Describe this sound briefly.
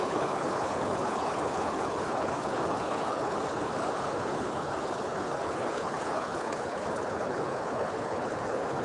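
Flowing river water, a steady even rush with no distinct splashes.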